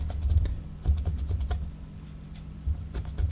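Fingernail scratching dried Posca paint-marker lines off a glass jar, a run of small quick clicks and scrapes with low bumps from the jar being handled; the paint is coming off easily.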